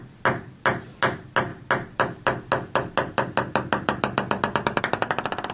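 A run of sharp pings that speed up and fade, about two a second at first and quickening to a rapid patter before they stop, like a small ball bouncing to rest.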